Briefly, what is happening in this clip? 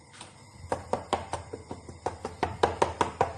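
A metal fork docking a rolled pizza dough base in a steel plate.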